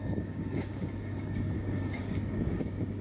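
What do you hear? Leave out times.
Tractor engine running steadily under load as it drags an angled rear blade through the soil of a swale cut.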